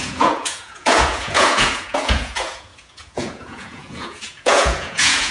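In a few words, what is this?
drywall knife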